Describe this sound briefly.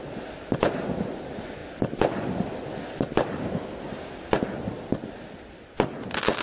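Consumer fireworks battery (cake) firing shot after shot.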